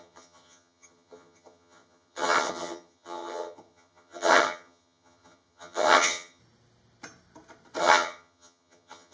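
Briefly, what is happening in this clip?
Hand file scraping along the walnut edging strip of a wooden panel, in about a dozen separate strokes with short pauses between them.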